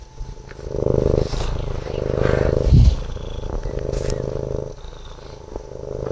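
Domestic tabby-and-white cat purring, the purr swelling and fading with each breath, while its back is scratched. A short low thump about three seconds in is the loudest sound.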